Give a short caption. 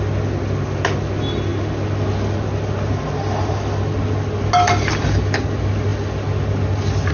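Ready-meal pouches handled and lentil soup poured from a pouch into a stainless steel pot, with a few sharp knocks of cookware on the counter.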